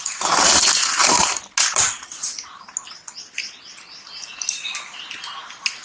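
Dry crackling and rustling, loudest in the first two seconds, with two sharp cracks about two seconds in, then scattered faint ticks and a few faint chirps.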